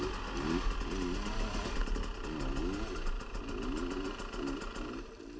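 Dirt bike engine running as it is ridden, the throttle opened and closed again and again so its pitch rises and falls repeatedly.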